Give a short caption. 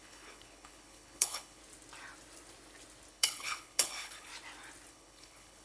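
A utensil knocking and scraping against a frying pan in a dozen or so separate clicks while food is stirred, with faint frying underneath.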